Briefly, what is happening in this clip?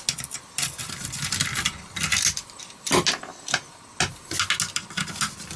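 Screwdriver working loose screws out of a small electric motor's sheet-metal mounting bracket.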